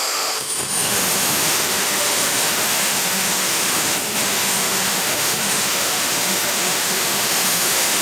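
Angle grinder with a cut-off disc running, then cutting through a round metal pipe for about eight seconds, the cut grinding steadily and throwing sparks. Near the end the disc breaks through and the motor runs free again.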